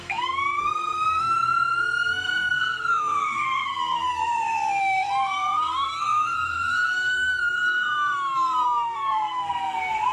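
Ambulance siren switching on about half a second in and sounding a slow wail that rises and falls in pitch, one cycle about every five seconds. A second wail runs slightly out of step with it, over a low vehicle rumble.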